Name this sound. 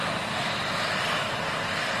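combine harvester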